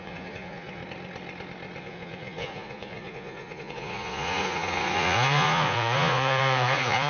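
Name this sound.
chainsaw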